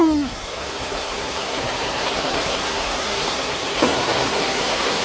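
A high waterfall drops into a pool below: a steady, even rush of falling water. A short voiced sound trails off in the first half-second.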